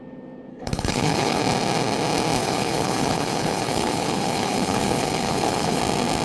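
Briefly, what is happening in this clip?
MIG (gas metal arc) welding arc, solid wire under a 75% argon / 25% CO2 shielding gas, laying a bead across a plate.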